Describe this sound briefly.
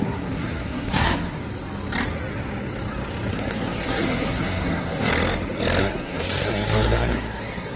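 Old tractor engine running as the tractor drives past, with a few sharp knocks along the way.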